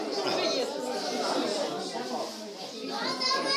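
Many people talking at once in a room, a babble of overlapping conversation. One higher voice stands out near the end.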